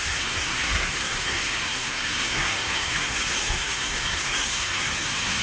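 Steady high hiss of forest ambience, with a thin continuous whine and a second, higher whine joining about halfway through, over an uneven low rumble of wind on the microphone.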